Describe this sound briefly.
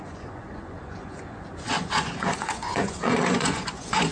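A few plastic clicks and knocks as a duck staircase slide toy is handled and set up by hand.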